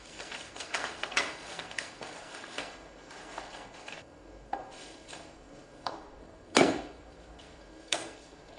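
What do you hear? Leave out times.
Small plastic clicks, taps and knocks of handling a Braun drip coffee maker and its filter holder and lid while it is filled and set up.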